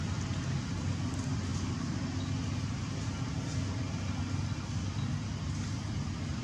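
Steady low rumble of motor traffic with a faint hum, unchanging throughout.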